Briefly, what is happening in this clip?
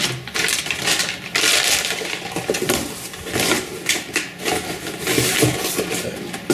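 Cardboard box and packaging being handled: rustling and scraping of cardboard and tissue paper with irregular knocks and taps as the box is closed and a plastic tray is lifted out.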